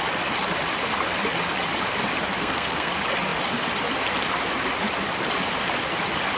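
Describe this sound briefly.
Creek water running steadily, an even hiss of flowing water with no break.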